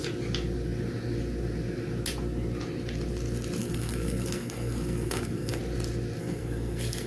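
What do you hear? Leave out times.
Scattered light crinkling and clicking of something being handled, over a steady low hum.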